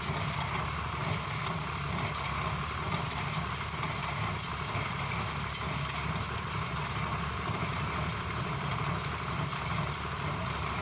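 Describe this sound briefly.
Tractor engine running steadily while it pulls a baler picking up dry sugarcane leaves, the machinery making a continuous, even noise with no breaks.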